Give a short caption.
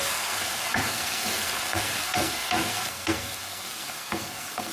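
Chicken pieces frying in oil in a nonstick pan, a steady sizzle with light clicks of a wooden spatula turning them.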